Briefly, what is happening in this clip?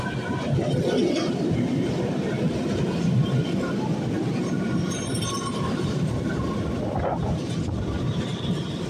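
İzmir Metro train pulling into the platform, its cars rolling past close by: a steady rumble with a thin whine above it.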